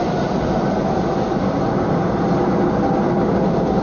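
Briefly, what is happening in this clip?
Boeing 777-200ER's GE90 jet engines on the landing rollout.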